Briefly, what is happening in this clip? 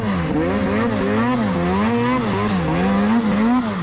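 Two-stroke mountain snowmobile engine under load in deep powder.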